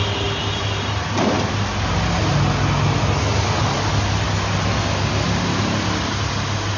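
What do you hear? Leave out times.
Road traffic passing on a street, over a steady low hum.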